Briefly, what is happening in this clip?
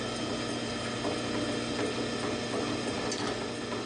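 Drill press running with a Delta hollow-chisel mortising attachment cutting into yellow pine: a steady motor hum under the scratchy grinding of the bit and square chisel chewing through the wood.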